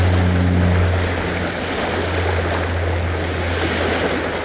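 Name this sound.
water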